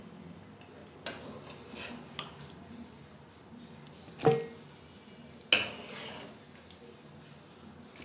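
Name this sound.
spoon and pot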